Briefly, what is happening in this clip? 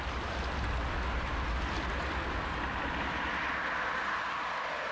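Freight train running past in the distance: a steady low rumble of diesel locomotives and rolling cars.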